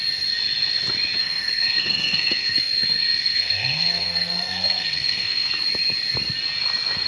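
A cow mooing once a little after the middle: a low call that rises, holds for about a second and falls away. Behind it, insects keep up a steady, high-pitched drone throughout.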